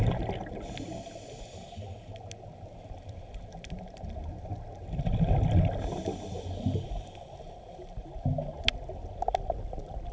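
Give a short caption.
Scuba diver breathing underwater through a regulator.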